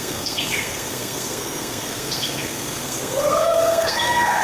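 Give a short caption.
Hunting hounds on a deer drive give a few drawn-out howls.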